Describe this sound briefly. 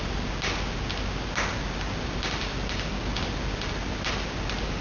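Small electric arc snapping as a sewing-pin electrode on a 24 V DC supply touches thin aluminum foil: about seven sharp, faint clicks at irregular intervals over a low hum. The foil here is oxidized, and the arc does not weld it.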